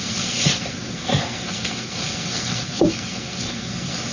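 Soft handling sounds of a plush toy dog being dressed in fabric clothes on a wooden table, with a few light knocks and one sharp knock about three seconds in.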